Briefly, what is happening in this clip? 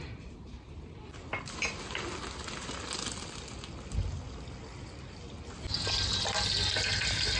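Hot oil sizzling in a cooking pot as flatbread is laid in, in two stretches of steady hiss.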